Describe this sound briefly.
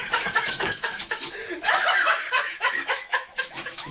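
People chuckling and laughing while a kitten rummages in a plastic bag.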